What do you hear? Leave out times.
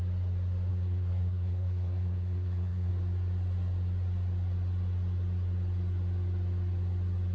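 Diesel-hauled MBTA commuter train standing at a station platform, its locomotive idling with a steady, loud low hum that does not change.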